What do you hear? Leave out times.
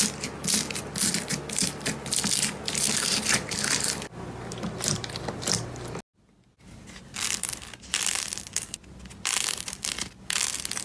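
Hands squeezing and pressing slime, much of it packed with foam beads, giving a run of irregular crackles and clicks.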